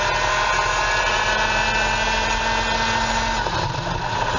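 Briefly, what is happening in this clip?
Two-stroke racing kart engine from onboard, its pitch climbing slowly as it pulls down a straight.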